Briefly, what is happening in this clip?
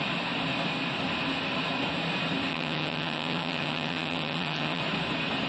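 Large log bandsaw sawmill running steadily: a constant, even machine noise from its motor, belt-driven wheels and blade.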